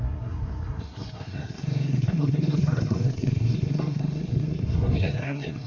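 Car driving along a highway, heard from inside the cabin as a steady road and engine noise. A little after half a second in, the sound changes to a louder steady engine hum with faint voices over it.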